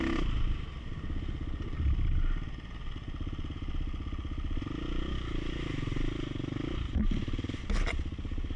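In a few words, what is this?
dirt bike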